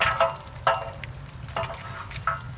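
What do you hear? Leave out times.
Rocket stove burning with a steady low rumble as its draft pulls hard, a sign the fire has caught and the chimney is drawing. Over it come several short clicks and knocks as sticks of wood are handled and fed into the steel feed tube.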